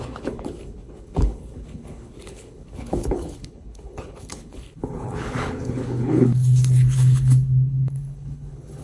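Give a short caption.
Sushi knife slicing through a nori-wrapped sushi roll and a block of raw tuna, with sharp knocks of the blade on the cutting board.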